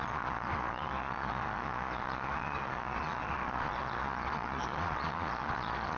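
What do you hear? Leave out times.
Steady outdoor background noise, an even hiss, with a few faint distant ticks and no distinct event.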